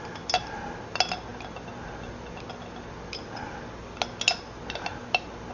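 A few light metallic clicks and clinks, spaced out over quiet, as a meat grinder's cutting blade is worked onto the square nut at the end of the feed screw inside the metal grinder head.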